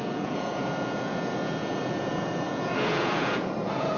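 Propane forge with venturi burners running at full blast, a loud, steady rushing noise. It swells briefly about three seconds in.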